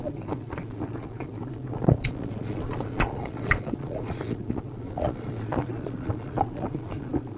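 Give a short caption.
Close-miked chewing and biting of raw yellowtail sashimi: many small, sharp wet mouth clicks.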